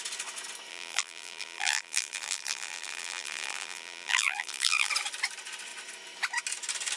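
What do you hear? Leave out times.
Ratchet with a 10 mm socket clicking rapidly as it backs out the grille's top bolts one after another, with brief pauses between bolts and a few short squeaks.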